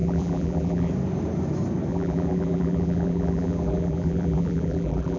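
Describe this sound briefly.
Detroit Diesel Series 50 diesel engine and Allison automatic transmission of a 2002 New Flyer D40LF transit bus, heard from inside the passenger cabin while under way. The engine note holds steady for a long stretch.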